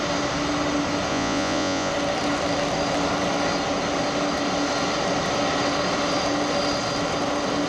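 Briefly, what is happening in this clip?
Boeing 747-400 jet during pushback: a steady turbine whine over an even rushing noise, with a constant hum, holding the same pitch throughout.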